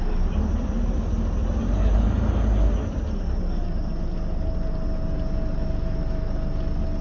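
Scania OmniCity double-decker bus under way, heard from the upper deck: a heavy low rumble of engine and road noise that eases slightly about two and a half seconds in, after which a steady whine joins it.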